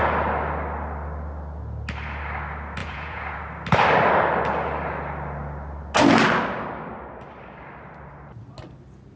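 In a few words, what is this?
revolver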